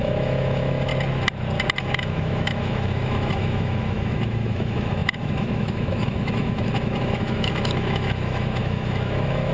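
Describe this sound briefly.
Polaris RZR XP 900 side-by-side's twin-cylinder engine running as it crawls over rough ground, the engine note rising and falling with the throttle. A few sharp knocks and brief dips in loudness break in.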